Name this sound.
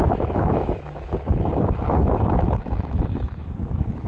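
wind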